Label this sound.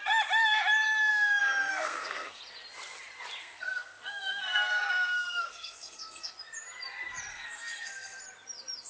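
animal calls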